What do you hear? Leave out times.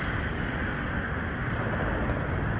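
Wind rushing over the microphone of a camera moving along a street, with road noise and passing traffic.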